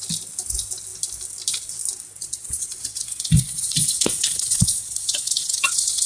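Egg and oil sizzling and crackling on a hot tawa, with a few soft knocks of a steel spatula pressing the chapati down onto the egg about halfway through.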